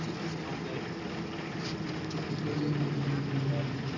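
A steady engine hum, its pitch dropping slightly about two and a half seconds in.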